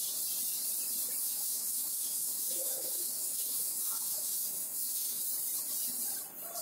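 Chalkboard duster scrubbing chalk off a blackboard in quick back-and-forth strokes, a dry scratchy hiss with brief pauses near the end.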